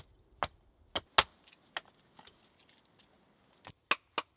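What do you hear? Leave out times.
A string of sharp wooden knocks and clicks from hand work on firewood: split logs knocking together, a knife shaving a stick.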